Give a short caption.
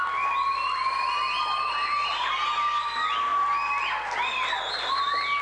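Audience applauding and cheering, with many people whistling at once.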